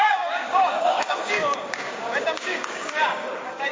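Several men in a sports hall shouting encouragement over one another, with a few short sharp slaps or knocks among the shouts.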